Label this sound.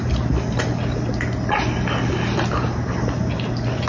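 chewing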